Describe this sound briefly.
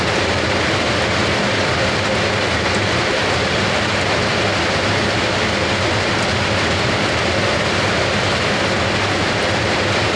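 Fisher & Paykel AquaSmart top-load washing machine with its basket spinning fast, a steady, even rush of water and air that does not change.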